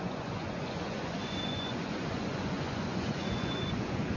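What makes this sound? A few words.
radiation detector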